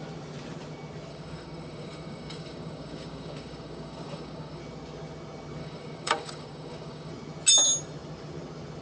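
A steady low machinery hum at a worksite, broken by two sharp metallic clanks about five and a half and seven and a half seconds in. The second clank is louder and rings.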